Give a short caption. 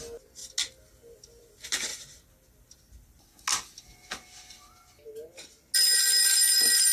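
Scattered faint clicks and taps.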